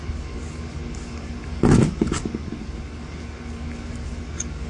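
Used metal wheel bearings and axle parts handled over a cardboard box. About one and a half seconds in there is a sharp clatter, one loud knock followed by a few smaller knocks, over a low steady hum.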